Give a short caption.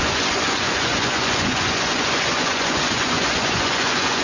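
Steady rush of a waterfall plunging into its pool.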